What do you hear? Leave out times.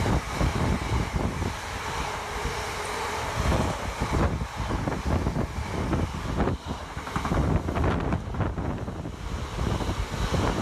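A Class 66 diesel freight locomotive with a two-stroke V12 engine passes close by at the head of a heavy goods train of hopper wagons. The long line of wagons follows, rumbling with irregular clattering as the wheels run over the rails. Wind gusts on the microphone are mixed in.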